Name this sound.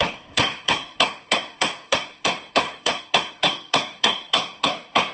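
hammer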